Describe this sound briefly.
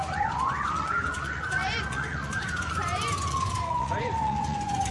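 A siren wailing in a slow, regular cycle. Its pitch climbs quickly.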